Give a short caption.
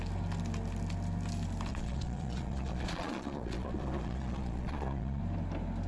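Case 770 backhoe loader's diesel engine running steadily while the backhoe works.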